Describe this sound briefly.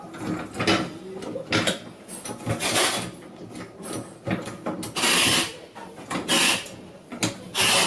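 Red 2-tonne hydraulic trolley jack being handled and worked by its long handle.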